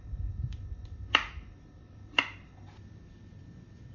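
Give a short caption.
Knife cutting papaya on a wooden cutting board.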